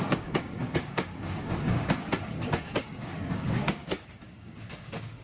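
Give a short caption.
Passenger train coaches crossing a steel girder railway bridge, their wheels clicking rhythmically over the rail joints above a low rumble.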